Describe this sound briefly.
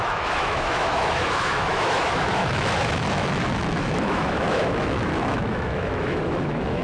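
Loud, steady jet roar from a Sukhoi Su-30MKI fighter's twin AL-31FP turbofan engines as it takes off and climbs away.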